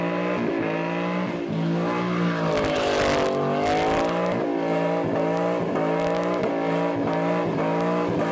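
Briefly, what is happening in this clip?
Pickup truck doing a burnout: the engine is held at high revs while the rear tyres spin and squeal on concrete.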